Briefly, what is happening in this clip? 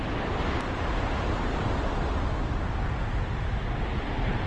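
Strong storm wind buffeting the microphone with a steady low rumble, over heavy storm surf breaking on a beach.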